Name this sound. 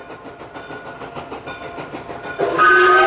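steam locomotive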